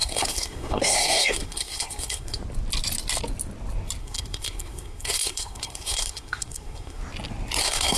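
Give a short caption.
A small snook being unhooked on a boat deck: the fish flapping and thrashing against the deck while metal pliers and a lip gripper rattle and click on the lure. Irregular clicks and knocks.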